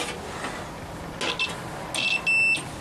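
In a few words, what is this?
continuity tester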